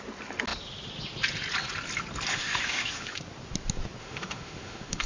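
Liquid poured from a small kettle into a cup, a trickling splash lasting about two seconds, with a few light clicks and knocks around it.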